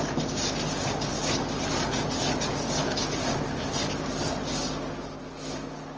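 Metal spatula spreading and smoothing whipped cream over the top of a cake: a run of soft scraping strokes, about two or three a second, that stop about four and a half seconds in.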